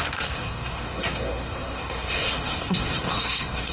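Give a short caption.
Small handling noises of electrical wire and heat-shrink tubing being worked by hand.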